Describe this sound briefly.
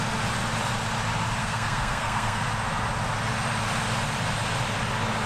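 Claas Lexion 770 TT combine harvester running under load while harvesting grain.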